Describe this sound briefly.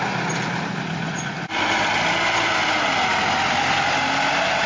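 Kubota tractor's diesel engine working steadily under load as the tractor pushes soil with its front dozer blade. The engine runs continuously, with a few brief dips in level.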